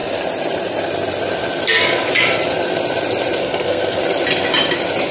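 Bottle gourd pieces simmering in a little water in a steel pot with the lid off, a steady bubbling, with a sharp metal clink about one and a half seconds in and a couple of short clicks near the end.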